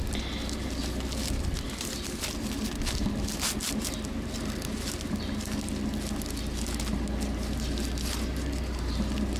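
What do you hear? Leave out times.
Red plastic strap crinkling and rustling as it is wrapped and knotted around a stick: a continuous run of small crackles.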